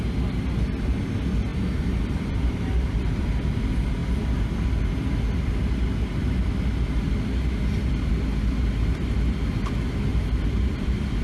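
Steady low rumble of airflow and CFM56-7B turbofan engines heard inside the cabin of a Boeing 737-700 on its descent to land, with a faint steady whine above it.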